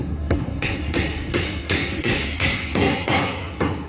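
A steel-headed hammer driving a wooden dowel into a pine plank: about ten sharp blows, roughly three a second, stopping just before the end.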